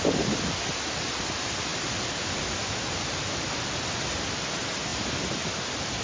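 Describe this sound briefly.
Steady rushing of a waterfall plunging into a rocky stream, an even roar of falling water.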